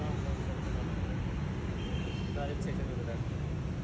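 Steady low rumble while riding a moving escalator, with faint voices in the background and a brief faint high tone about two seconds in.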